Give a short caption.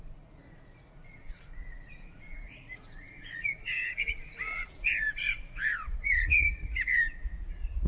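European robin singing.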